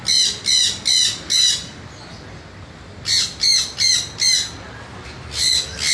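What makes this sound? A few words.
parrot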